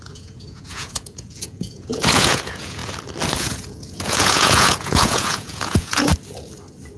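Rustling and crunching of dry grass and leaves in irregular bursts, with a few sharp knocks near the end.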